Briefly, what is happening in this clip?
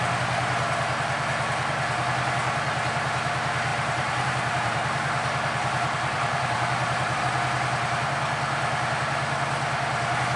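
2009 Harley-Davidson Ultra Classic's V-twin engine idling steadily through its aftermarket exhaust.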